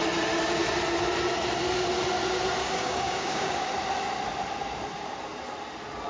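Electric commuter train pulling out of a station: a whine from its drive that slowly rises in pitch over a rumble of wheels, fading as the train draws away.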